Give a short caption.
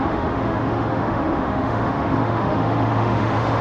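Diesel locomotive running as it draws nearer, getting gradually louder.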